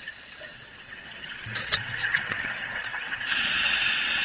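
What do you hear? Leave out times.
Scuba diver breathing underwater through a regulator.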